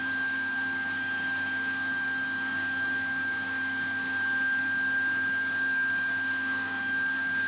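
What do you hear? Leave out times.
Rotel U62.5 cylinder vacuum cleaner's 550-watt motor running steadily with a high whine while it sucks debris off carpet, with a few short rattles as bits go up the wand.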